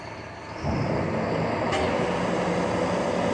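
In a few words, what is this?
truck engine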